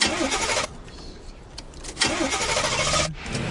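Concorde's Rolls-Royce Olympus jet engines starting up: two loud bursts of rushing noise about a second long each, then a steady lower rumble from about three seconds in.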